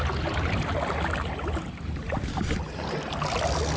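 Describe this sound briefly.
Shallow river water splashing and trickling close around a wading angler, with a steady low rumble underneath.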